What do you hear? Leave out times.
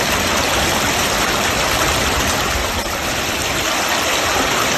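Mountain valley stream and a thin waterfall running over rock: a steady rush of water.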